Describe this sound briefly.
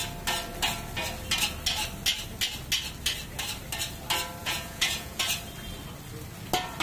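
Long steel spatula scraping and clanking against a large black iron wok as egg fried rice is stir-fried, with the rice sizzling underneath.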